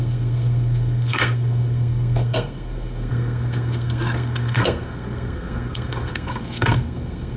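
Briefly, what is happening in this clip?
Slices of ciabatta set down and turned in a dry nonstick frying pan on an induction hob, heard as a few separate sharp knocks of bread and pan spread across the time, with no sizzle.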